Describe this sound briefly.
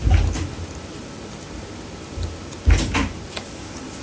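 Watch-repair bench work: a few scattered light taps and clicks as small tools and parts are handled and set down.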